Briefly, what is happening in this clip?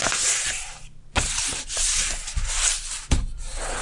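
A sheet of paper being folded by hand on a cutting mat.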